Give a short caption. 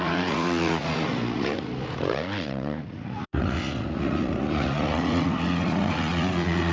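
Dirt bike engines racing at high revs, the pitch climbing and dropping again and again as the riders open and close the throttle and shift gears. The sound breaks off and picks up again abruptly several times.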